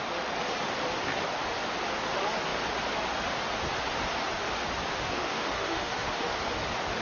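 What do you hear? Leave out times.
Whitewater rapids of the Brenta river slalom course rushing in a steady, unbroken wash of noise.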